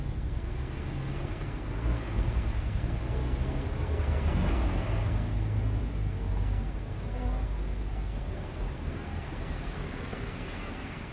Berlin: Vermessungspunkt Friedelstraße / Maybachufer - Klangvermessung Kreuzkölln ::: 09.12.2010 ::: 16:12
Berlin, Germany, 9 December 2010